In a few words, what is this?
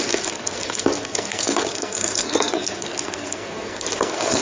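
slate pencils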